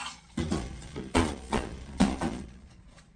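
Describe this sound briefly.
Metal keg clanking and scraping on the rack inside a stainless steel biochar barrel's burn chamber as it is slid in and rolled into place.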